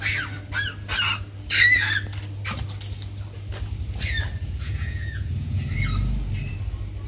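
Short high-pitched squeaking calls, several in quick succession; the loudest come about one and a half seconds in and the rest are fainter, falling chirps.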